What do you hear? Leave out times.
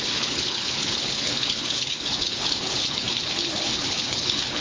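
Steady rain during a rain storm: an even hiss of falling rain with the sharp ticks of single drops striking the wet concrete balcony.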